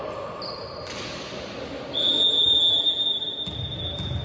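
A referee's whistle, blown once about two seconds in as a single steady high note, held for about a second and a half and echoing in the sports hall. Two dull thuds, ball or feet on the wooden floor, come near the end.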